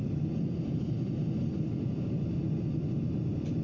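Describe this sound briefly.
Steady low rumble of a jet airliner's turbofan engines and rushing air, heard from inside the cabin at a window seat.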